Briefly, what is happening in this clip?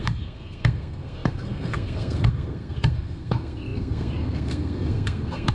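Butcher's cleaver chopping goat meat on a wooden log chopping block.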